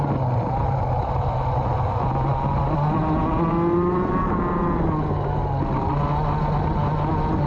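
Racing go-kart engine running hard, its pitch dropping and rising again several times as it slows for corners and accelerates out of them.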